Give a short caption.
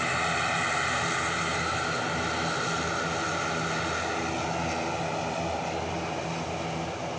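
Twin-turboprop airliner's engines running as it moves on the ground: a steady high whine over a low propeller drone.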